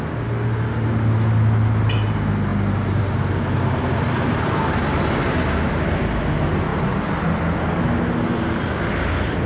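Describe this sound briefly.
Steady low engine rumble outdoors that swells and fades, with the drone of aircraft high overhead blending into street-traffic noise.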